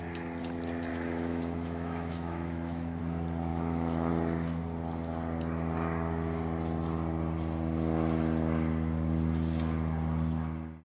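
An engine running at a steady speed: a low drone at one unchanging pitch, which cuts off abruptly near the end.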